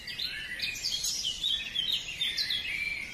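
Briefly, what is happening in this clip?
Many small birds chirping and twittering in a dense, continuous high chatter.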